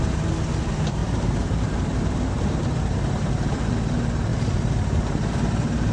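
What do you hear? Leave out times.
Small off-road vehicle engine running steadily at a low, even speed, heard from on board while the vehicle drives slowly along a dirt trail.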